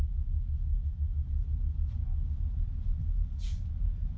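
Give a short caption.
Steady low rumble of a fast catamaran ferry's engines running underway, heard from inside the bridge.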